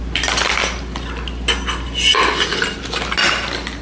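Stainless steel cocktail shaker parts clinking and rattling together as they are handled, in a few short bursts, with one sharp metal clink a little before the end.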